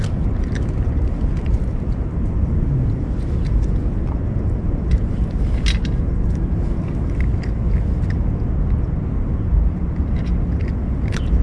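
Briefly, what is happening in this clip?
A ginger cat crunching dry kibble from a stainless steel tray, with irregular sharp crunches over a steady low background rumble.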